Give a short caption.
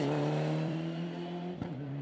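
Rally cars driven hard one after another, their engines revving up through the gears, the pitch climbing and dropping again at each shift or lift, with some tyre squeal.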